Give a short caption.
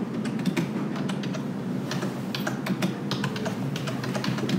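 Slow typing on a keyboard.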